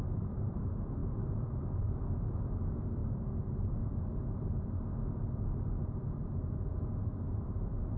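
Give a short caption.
Fiat Panda 4x4 cruising at about 60 mph in sixth gear, heard from inside the cabin: the engine purring along steadily under light road and tyre noise.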